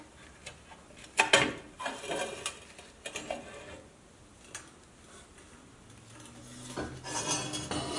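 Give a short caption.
Pressed-steel parts of a 1963 Tonka toy tow truck clinking, rattling and scraping against each other and the wooden workbench as they are handled. Scattered light clicks.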